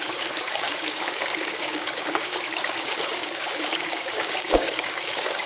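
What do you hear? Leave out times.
Water from a garden fountain trickling steadily from its spout into a basin.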